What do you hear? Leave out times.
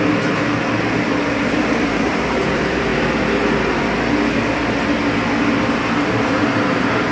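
Steady mechanical hum with a continuous rush of air in a ship's galley, from the ship's machinery and the galley ventilation.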